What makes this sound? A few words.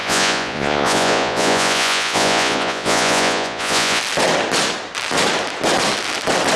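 fireworks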